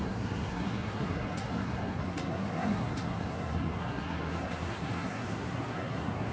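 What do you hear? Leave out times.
Traffic noise of road vehicles and heavy diesel site plant running and passing, steady throughout.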